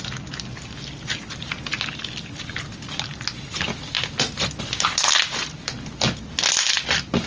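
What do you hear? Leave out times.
Thick, glossy slime with marshmallow beads being squeezed, folded and pressed flat by hand: a run of short wet clicks and pops.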